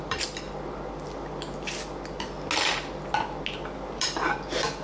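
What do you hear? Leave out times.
A white plastic ladle and wooden chopsticks clicking and scraping against a metal frying pan of noodle soup.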